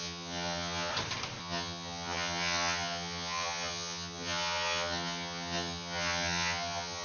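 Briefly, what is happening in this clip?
Automated salmon-processing machine running: pneumatic arms hiss and clack in a repeating cycle.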